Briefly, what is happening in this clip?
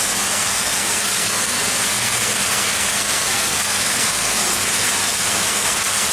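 Heavy summer rain falling steadily, an even hiss of countless drops with no break.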